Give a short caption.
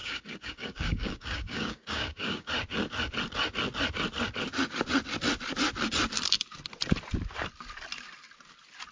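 Hand saw cutting through a dry branch in two long runs of quick, even strokes with a pause between, the blade ringing on each stroke.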